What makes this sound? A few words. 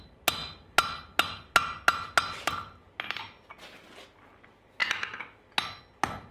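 hammer and anvil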